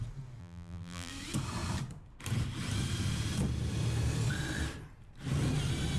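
Power drill boring a hole through a brick wall, running in long bursts and stopping briefly twice.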